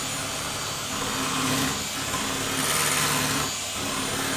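Electric hand mixer running steadily, its beaters whipping cream in a glass bowl, with brief dips in the motor sound a couple of times.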